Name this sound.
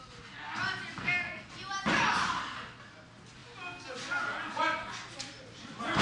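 wrestling ring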